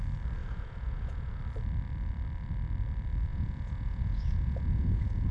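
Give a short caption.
Water lapping against the hull of a small skiff, with a steady low rumble.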